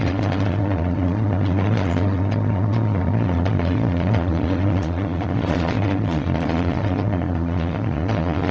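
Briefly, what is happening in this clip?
Alexander Dennis Enviro 200 single-deck bus heard from a passenger seat while under way: a steady diesel engine drone with road noise, and occasional knocks and rattles from the ride.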